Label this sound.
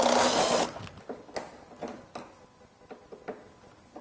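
power drill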